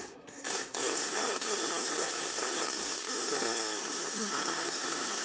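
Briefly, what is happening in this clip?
Electric arc welding on steel: a short burst of arc.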